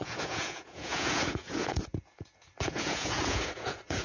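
Rustling, scraping and sharp clicks of a handheld phone camera being handled and moved around, in stretches broken by short pauses.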